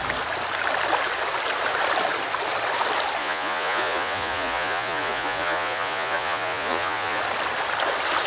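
A shallow river running over stones, a steady rush of flowing water, with a few brief high chirps near the end.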